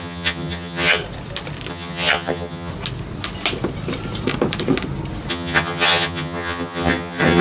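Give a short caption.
Cleaver chopping peeled taro and carrot on a round wooden chopping board.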